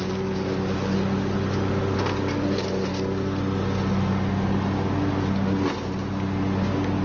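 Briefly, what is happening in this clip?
Husqvarna YTH22V46 lawn tractor's V-twin engine running steadily under load while the mower deck blades cut through tall grass, ferns and brush, with scattered cracks and snaps as stems and sticks are chopped.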